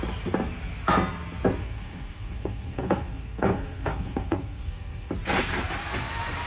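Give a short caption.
Irregular metal knocks and clinks as a wrought-iron gate is lowered onto the hinge pins of its post, brass bushings in the hinges, while it is worked into place.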